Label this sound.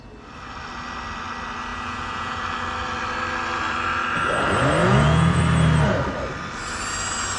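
RC boat motor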